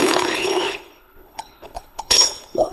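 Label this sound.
impact driver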